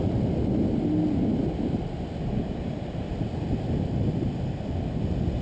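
Heavy surf breaking and churning over rocks, heard as a loud, steady low rumble mixed with wind buffeting the microphone.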